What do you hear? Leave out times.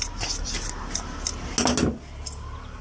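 Small metallic clicks and taps as a Honda Dio scooter carburetor and its small parts are handled by hand.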